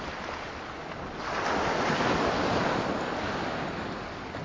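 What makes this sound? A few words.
ocean waves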